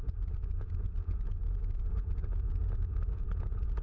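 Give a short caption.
Steady low rumble of a Quest velomobile rolling along a gravel path: the tyres' road noise carried through its shell. It stays loud throughout, with a few faint clicks.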